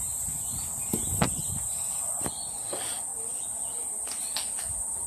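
A steady, high-pitched insect chorus droning without a break. Two dull thumps come about one and a half seconds in, and a few short sharp clicks follow later.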